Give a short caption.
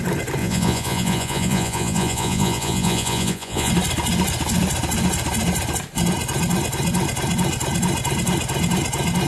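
Stuart Turner Swan twin-cylinder marine steam engine running on compressed air, its exhaust beat and moving parts making an even, rhythmic mechanical clatter.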